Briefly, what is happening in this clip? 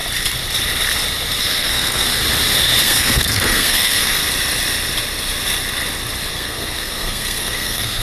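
Whitewater rapids rushing steadily around a kayak running the course.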